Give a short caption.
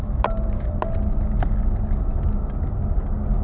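Car interior rumble while driving slowly over a rough, broken road surface.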